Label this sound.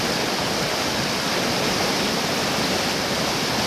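waterfall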